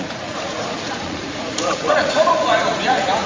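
Indistinct voices calling out over the background noise of a sports hall, with a sharp knock about one and a half seconds in.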